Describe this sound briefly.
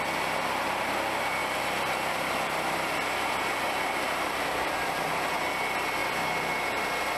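Homemade bandsaw mill's small engine running steadily under load as the band blade saws lengthwise through a log.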